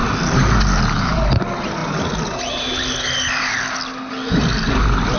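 Electric motors of 3D-printed OpenRC radio-controlled cars whining, rising and falling in pitch as they rev, over a low rumble that starts and stops in stretches.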